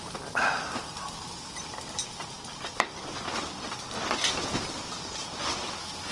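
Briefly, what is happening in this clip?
Skewered shrimp and vegetables sizzling on a tabletop grill, with scattered clicks and taps of chopsticks picking up food and setting it on a plate.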